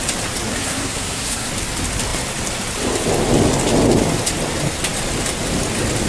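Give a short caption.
Steady rain falling.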